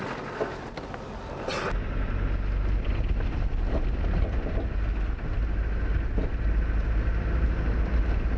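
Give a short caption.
Vehicle driving on a rough dirt track, heard from inside the cabin: a steady low rumble of engine and tyres with scattered knocks and rattles over the bumps.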